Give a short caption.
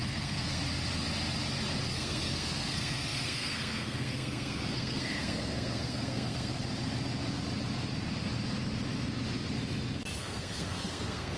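Diesel-electric freight locomotive running under power as it comes through, its engine a deep steady drone.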